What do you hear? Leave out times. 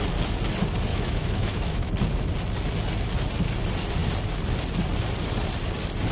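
Heavy rain hitting a car's windshield and roof, heard from inside the moving car, over a steady low rumble of road and engine noise.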